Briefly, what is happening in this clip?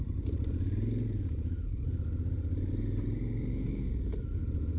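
Off-road motorcycle engine running under load at trail speed, its revs rising and falling over and over as the throttle is worked on rough single track.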